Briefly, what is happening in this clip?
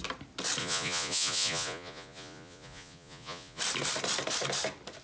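Bubble wrap crinkling and rustling in three loud bursts as the wet felt piece on its foam template is handled and lifted on it.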